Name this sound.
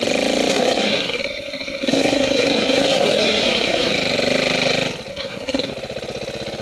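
dirt bike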